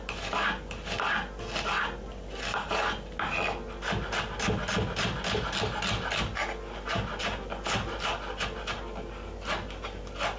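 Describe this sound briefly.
Chef's knife dicing a white onion on a wooden cutting board.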